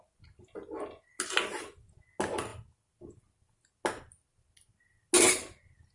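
Steel spoon stirring a thin curry in an aluminium pot: several short scrapes and knocks of the spoon against the pot with liquid sloshing, the loudest about five seconds in.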